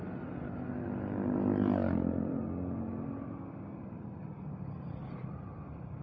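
Sport motorcycle's engine running at cruising speed with wind rumble on the rider's camera mic. About one and a half seconds in, an oncoming motorbike passes and the engine sound swells briefly before settling.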